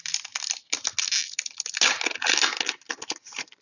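A foil trading-card pack being torn open and crinkled in the hands: a run of crackling rustles, loudest about two seconds in, thinning to a few light clicks and rustles near the end.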